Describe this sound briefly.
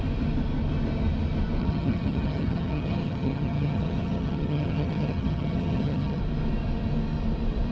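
Coal train's open-top freight cars rolling steadily past a grade crossing: a continuous noise of steel wheels on the rails, unchanging in level.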